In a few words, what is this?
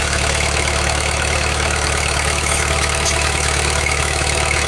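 bulldozer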